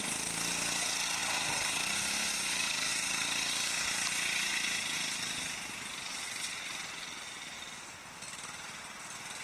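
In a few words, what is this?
go-kart engine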